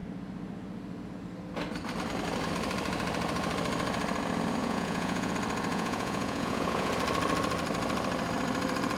Soundscapes > Urban
A pneumatic drill on a building site, recorded from a second story window via Zoom H2n. The drill runs in short bursts, breaking up concrete, a small cement mixer runs in the background. The drilling stops briefly, before continuing.